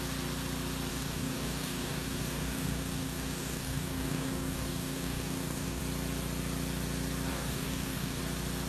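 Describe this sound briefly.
Pressure washer running steadily, its engine humming under the hiss of the high-pressure turbo-nozzle jet spraying against a brick wall.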